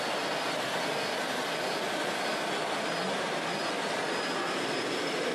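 A steady, even whirring hiss from radio-controlled construction models running, with a scale tipper truck and trailer driving slowly over gravel.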